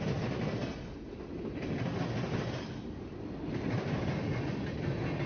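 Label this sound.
freight train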